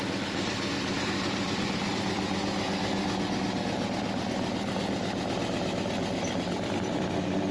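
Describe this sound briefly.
A Plymouth Fury III's stroked 383 big-block V8 running steadily at idle as the car is moved slowly out of the garage onto the driveway.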